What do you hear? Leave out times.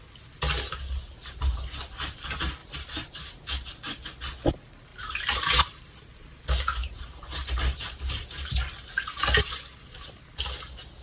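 A soapy sponge lathered with foaming hand soap, squeezed and pressed by hand in a sink of sudsy water. It makes faint wet squishing, crackling foam and dripping water.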